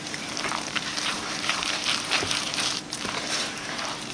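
Spoon stirring wholemeal flour and water into a dough in a glass bowl: soft, irregular scraping and crumbly rustling as the dry flour takes up the water.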